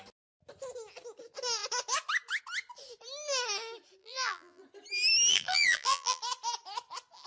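High-pitched human laughter, a run of quick giggling bursts. It rises to its loudest, with squealing high notes, a little past halfway.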